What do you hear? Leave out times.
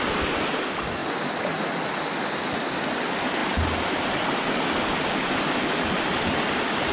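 Mountain brook rushing steadily.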